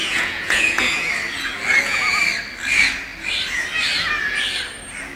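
Dolphins calling in air: a run of squawks and whistles that rise and fall in pitch, one after another. Two sharp knocks come about half a second in.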